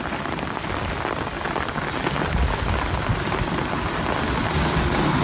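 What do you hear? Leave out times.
Steady rain falling on a paved road, with cars passing on the wet asphalt.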